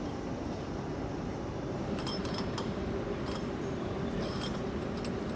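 Light metallic clinks, several in quick succession and then a few more spaced out, as a milk hose's metal coupling is fitted to a stainless bulk milk tank's outlet, over a steady machinery hum.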